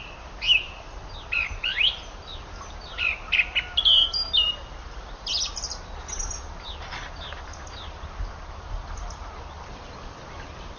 Barr Lane, Chickerell
spring, bird singing, distant horse and other animals.
27 February 2011, 12:41